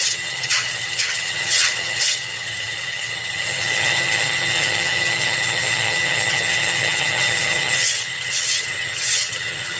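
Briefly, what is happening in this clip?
Hand scrubbing a wet concrete floor under running hose water.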